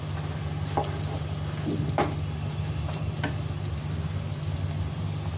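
Thick chicken curry simmering in a non-stick wok while a wooden spatula stirs it, knocking against the pan a few times, most sharply just after two seconds in. A steady low hum runs underneath.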